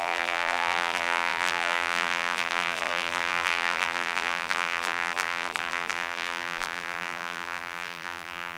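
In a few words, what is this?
audience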